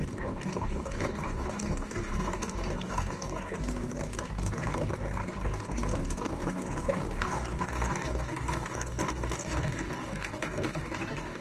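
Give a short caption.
Water pouring in a steady stream from a water heater's brass drain valve into a plastic bucket, splashing as the bucket fills.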